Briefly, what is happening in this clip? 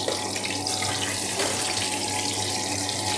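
Eggplant slices shallow-frying in hot oil in a pan, a steady sizzle, frying until golden brown.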